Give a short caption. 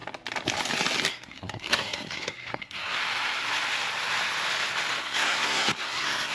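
Dry rice-and-pasta mix pouring from a packet into a pan of broth. First the packet crinkles and the grains tick and patter.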